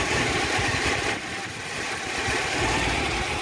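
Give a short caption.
Honda Hornet 600 inline-four motorcycle engine running close to the microphone.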